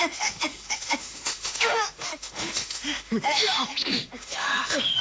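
Men shouting and grunting in a fight, with a string of short, sharp hits early on and several long bending cries later.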